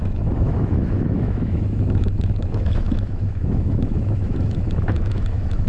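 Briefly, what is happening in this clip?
Wind buffeting the camera microphone on a fast mountain-bike descent, with the Merida One-Sixty rattling over rough trail in many short clicks.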